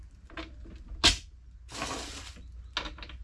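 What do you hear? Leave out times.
Hands working with small metal parts: a few sharp metallic clicks and knocks.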